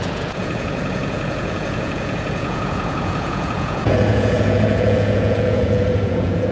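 Vehicle engine idling, a steady hum that steps up louder and deeper about four seconds in.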